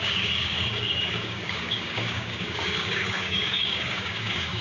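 Chicken gravy simmering with a steady sizzle in a pan on the stove while it is stirred, just after water has been added so the chicken can boil. A low steady hum lies underneath.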